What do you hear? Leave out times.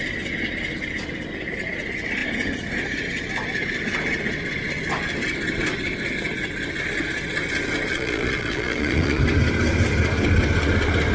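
Diesel locomotive hauling a freight train passing close below.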